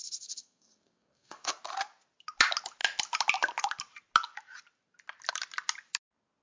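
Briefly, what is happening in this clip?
Small clear plastic slime jars being handled, clicking and tapping, and sticky slime being pulled from a jar with wet crackly squelches.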